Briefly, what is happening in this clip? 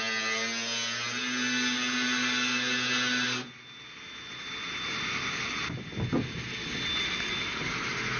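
Angle grinder with a cutting disc slicing through the sheet-steel roof of a van for a vent opening: a high motor whine whose pitch sags each time the disc bites into the metal. It runs in two long cuts.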